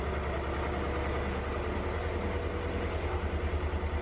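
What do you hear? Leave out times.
Small tractor's engine running steadily at low revs, an even low pulse.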